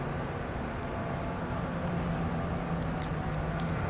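Steady city street noise: a low, continuous mechanical hum under a traffic rumble.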